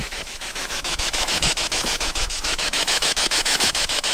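Tall weeds rustling as they brush against legs and clothing while people walk through them, with a few dull footfalls in the first couple of seconds.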